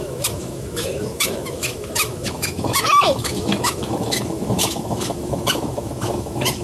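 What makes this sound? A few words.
clicks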